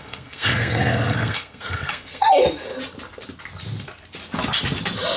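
Puppies play-fighting on the floor: a scuffle about half a second in, then a short, high yelp that falls in pitch about two seconds in, the loudest sound, followed by quieter scuffling.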